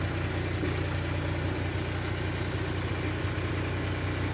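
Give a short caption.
John Deere 1520 tractor engine running steadily at idle.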